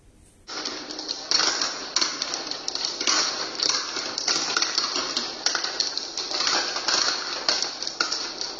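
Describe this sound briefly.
Glass marbles rolling and clacking through a plastic building-block marble run, swirling around the plastic funnels and knocking against each other in the tracks.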